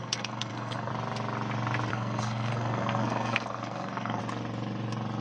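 A small engine running steadily, a constant low hum with a few light clicks and knocks over it.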